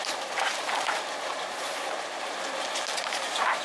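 Colouring-book pages being turned and handled, with a few short sharp paper rustles and taps, over a steady hiss of rain.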